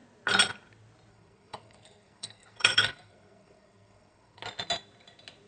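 Ice cubes clinking into a glass of juice, then a metal spoon clinking against a glass bowl: three short clinks a couple of seconds apart.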